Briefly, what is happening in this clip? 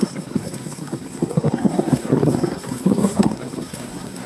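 Spinning reel being cranked against a hooked fish, with water slapping at the boat hull and wind on the microphone: an uneven run of knocks and clicks over a low rumble.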